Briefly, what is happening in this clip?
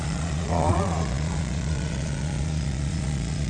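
DJI T20P agricultural spraying drone flying low and spraying, its rotors giving a steady droning hum whose higher tones slowly rise and fall as it moves and turns.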